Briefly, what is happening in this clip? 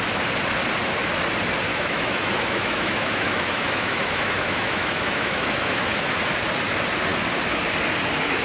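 Koi pond water feature.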